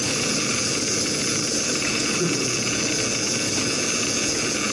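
Small gas-canister burner hissing steadily with its flame lit, with one soft knock about two and a half seconds in.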